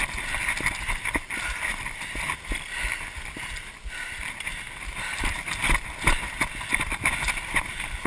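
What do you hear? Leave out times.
Mountain bike ridden fast down a dirt singletrack: wind buffeting the camera microphone over the rumble of tyres on dirt.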